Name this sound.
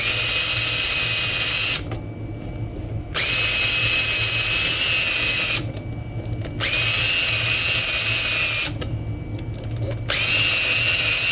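power drill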